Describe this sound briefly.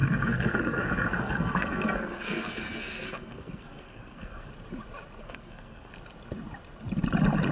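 Scuba diver breathing through a regulator underwater.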